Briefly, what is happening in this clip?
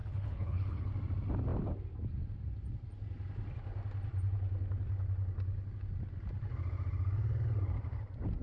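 Honda motorcycle engine running while under way, a steady low drone.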